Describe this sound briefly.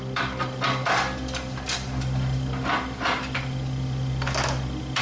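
Irregular small clicks and clinks of a screwdriver and loose screws against the sheet-metal chassis of an LCD monitor as its power supply board is unscrewed and handled, over a steady low hum.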